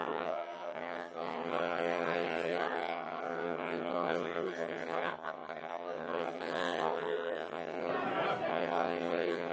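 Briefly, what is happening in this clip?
A group of people chattering, many voices talking over each other at once.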